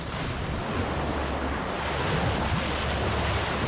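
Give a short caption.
Water rushing and splashing along a moving boat's hull with wind buffeting the microphone, over a steady low engine hum.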